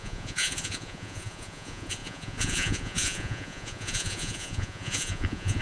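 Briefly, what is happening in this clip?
Irregular clinks and rattles of a landing net's metal frame and strap fittings being handled, over a deep rumble.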